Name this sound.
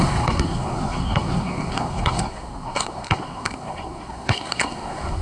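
car tyres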